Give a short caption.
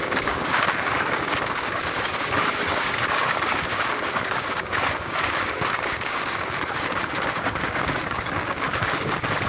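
Steady rush of wind on the microphone of a moving motorcycle, mixed with the motorcycle's running and road noise.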